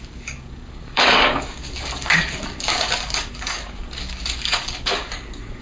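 Stack of cardboard game cards being leafed through in the hands: a sudden rustle about a second in, then a run of quick light flicks and slides as the cards are pushed past one another.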